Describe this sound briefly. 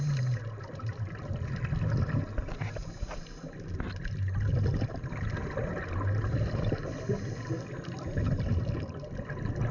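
Underwater sound picked up through an action camera's waterproof housing: muffled water movement and bubbling.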